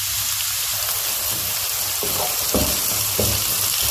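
Chopped onion sizzling steadily in hot oil in a nonstick frying pan, still softening and not yet golden. From about halfway in, a wooden spatula stirs it with a few short scraping strokes.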